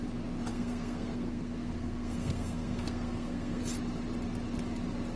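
Steady electrical or fan-like room hum with a constant low tone, and a few faint soft clicks of trading cards being slid from one hand to the other.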